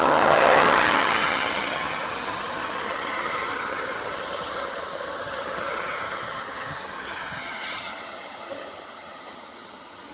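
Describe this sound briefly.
Two road vehicles passing by.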